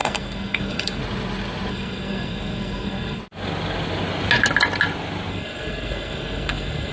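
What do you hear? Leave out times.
Hard plastic toys cracking and snapping under a slowly rolling car tyre: short clusters of sharp cracks and clinks.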